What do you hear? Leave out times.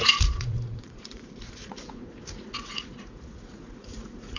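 Handling noise from a CYC X1 Pro Gen 2 mid-drive motor being picked up and turned over in nitrile-gloved hands, with knocks, rustles and small clicks.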